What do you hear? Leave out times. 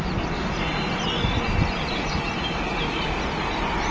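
Birds chirping in quick, short rising and falling calls over a steady hum from a distant taxiing jet.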